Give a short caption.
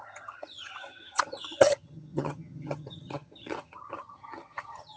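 Close-miked chewing of braised pig intestines: wet smacking and clicking mouth sounds as pieces are bitten and chewed.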